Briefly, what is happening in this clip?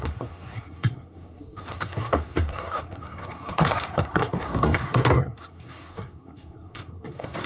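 Cardboard toy box and its packaging being handled and opened: irregular knocks, scrapes and rustles of cardboard and plastic as a toy RC car is unpacked.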